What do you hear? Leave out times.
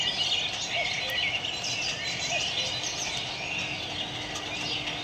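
Many small birds chirping and twittering together in a dense, continuous chorus over a steady background hiss.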